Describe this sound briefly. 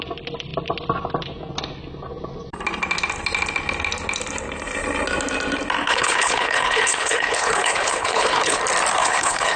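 Marbles clicking and rolling against each other in carved wooden marble-run grooves.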